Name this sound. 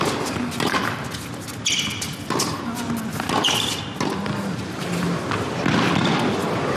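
tennis ball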